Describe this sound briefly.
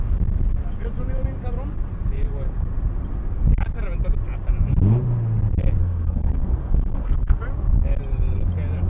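Honda Civic EG's swapped GSR 1.8-litre DOHC VTEC four-cylinder heard from inside the cabin under a full-throttle test pull on a freshly reprogrammed ECU map.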